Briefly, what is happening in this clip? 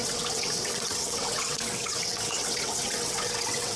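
Swimming pool water trickling and lapping steadily, with small drips and splashes throughout and a steady hum underneath.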